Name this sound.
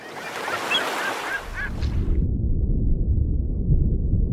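ambience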